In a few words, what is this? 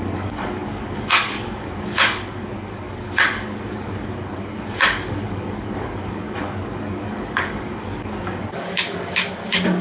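handling noise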